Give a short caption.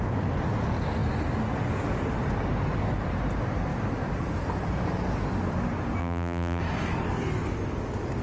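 City street traffic: cars and other road vehicles passing in a steady wash of noise.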